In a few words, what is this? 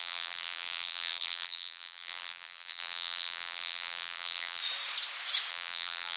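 insects and birds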